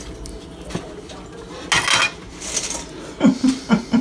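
A short, loud clatter of tableware about two seconds in as a burger is plated, then a few brief low voice sounds from a man near the end.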